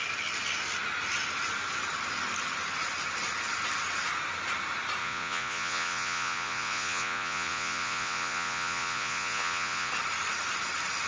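Straight die grinder with a small abrasive disc running steadily, grinding the cast iron around a bore opening of an engine block, a constant high whine over a grinding hiss.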